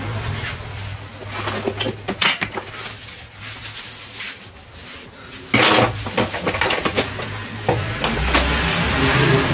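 Metallic clinks and knocks of a circular saw and a metal mounting plate being handled and set on a workbench, with a louder clatter about five and a half seconds in.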